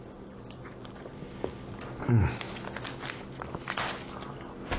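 Someone drinking from a small plastic bottle: quiet sips, then a short falling vocal sound from the drinker about two and a half seconds in. Small plastic clicks follow as the bottle cap is handled, and a dull knock near the end as the bottle is set down on the table.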